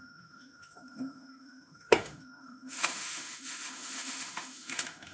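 Pot of beef and vegetable soup simmering with faint bubbling and dripping. A sharp clink sounds a little over one and a half seconds in, then a hiss runs for a couple of seconds.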